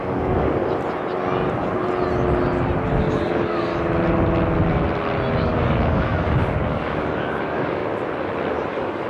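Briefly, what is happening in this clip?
A droning engine holds a steady pitch.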